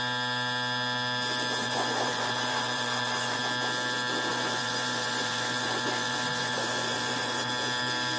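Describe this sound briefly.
Steady motor hum with a high hiss of compressed air from a gravity-feed spray gun spraying finish onto wood.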